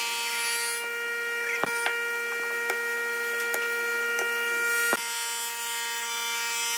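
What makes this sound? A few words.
power tool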